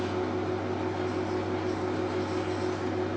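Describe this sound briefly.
Diesel railcar engine idling with a steady hum while the train stands at a station.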